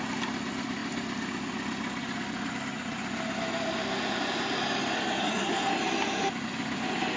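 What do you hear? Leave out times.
1996 Kawasaki Voyager 1200's inline-four engine idling steadily at about 1,000 rpm.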